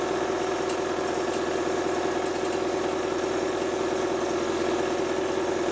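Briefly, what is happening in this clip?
Small electric home candyfloss (cotton candy) machine running, its motor spinning the heated sugar head with a steady mechanical hum of several level tones while the sugar is spun out into floss.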